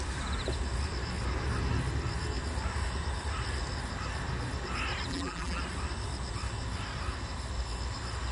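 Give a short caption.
Insects chirping steadily in a fast, evenly repeating high pulse, with short trills now and then and a steady low rumble underneath.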